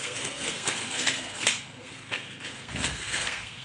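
Thin plastic bag crinkling and rustling as a set of kitchen spoons inside it is handled and pulled out, with a few sharp clicks scattered through it.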